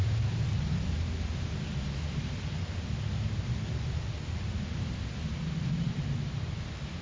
大富村, Guangfu Township - Small village
Birdsong, Traffic Sound, Next to farmland, The sound of distant aircraft, Small village
Zoom H2n MS+ XY